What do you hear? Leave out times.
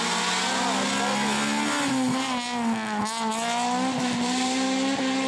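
Honda Civic rally car's four-cylinder engine driven hard at high revs, climbing in pitch through each gear and dropping back at the shifts.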